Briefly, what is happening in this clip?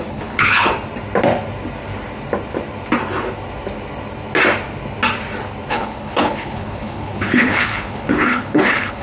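A utensil scraping around the inside of a large mixing bowl and knocking against it while carrot salad is scraped out into another bowl: scattered short scrapes and sharp knocks.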